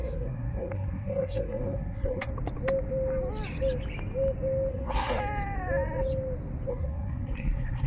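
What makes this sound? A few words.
cat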